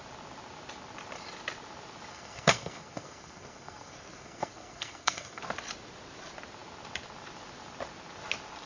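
Scattered knocks and clicks of a hiker's boots on a wooden log ladder, irregular steps with the sharpest knock about two and a half seconds in and a quick cluster a little past halfway, over a faint steady high tone.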